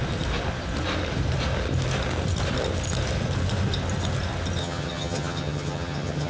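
Hoofbeats of a horse loping over the dirt footing of an indoor arena, a steady run of thuds that grows louder about one and a half to two and a half seconds in.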